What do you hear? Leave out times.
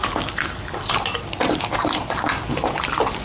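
A dog chewing pieces of stir-fried meat: many short, irregular clicks and crunches of its jaws and teeth.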